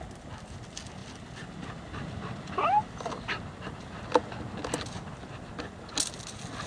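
A dog panting as it gnaws and tugs at a driftwood log, with scattered sharp clicks and knocks, the loudest a little after five and a half seconds in. A brief rising squeak sounds about two and a half seconds in.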